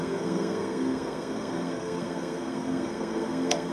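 Steady quiet room hum with faint sustained tones, and a single short click near the end.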